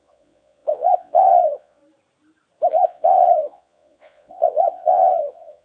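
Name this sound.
dove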